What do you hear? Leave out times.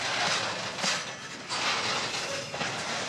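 Freight train of covered sliding-wall wagons rolling past close by, its wheels clattering steadily over the rail joints.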